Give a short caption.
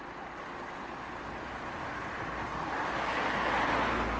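Road traffic: cars passing.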